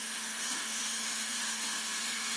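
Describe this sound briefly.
Kaldi Wide drum coffee roaster running over a gas burner.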